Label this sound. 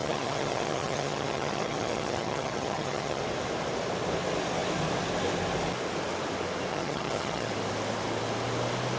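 river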